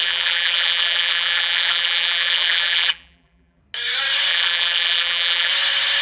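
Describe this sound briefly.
A NutriBullet personal blender's motor running at full speed with its cup pressed down, making a loud, steady whir as it blends.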